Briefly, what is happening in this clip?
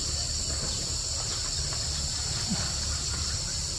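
Steady, unbroken chorus of insects such as crickets, high-pitched, over a low steady rumble, with a few faint ticks.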